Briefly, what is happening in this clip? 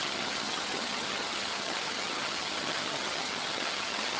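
Steady hiss of heavy rain from a thunderstorm.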